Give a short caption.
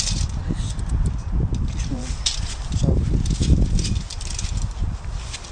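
Cavity-wall insulation slabs and a tape measure being handled while a piece is measured for cutting: irregular rustling and scuffing over a low rumble, with a few sharp clicks.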